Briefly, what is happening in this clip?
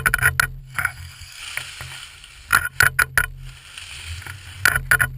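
Skis running over groomed snow, with a low rumble of wind on the camera and bursts of sharp clattering knocks.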